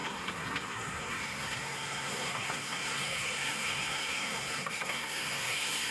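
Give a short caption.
Miniature steam locomotive whistle giving several short toots.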